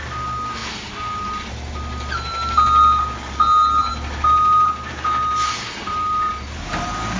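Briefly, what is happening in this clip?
Recycling truck's diesel engine running while its automated arm dumps a cart: a run of bangs and clatters as the cart is shaken and recyclables drop into the carry can. A short air hiss follows.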